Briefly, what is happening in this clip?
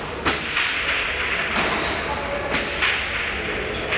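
A remonte rally: the hard pelota ball smacks against the fronton's walls and floor over and over at irregular spacing, each hit echoing around the large hall.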